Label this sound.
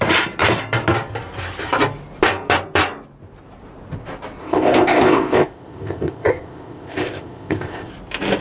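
metal clatter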